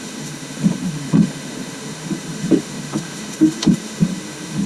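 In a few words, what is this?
water lapping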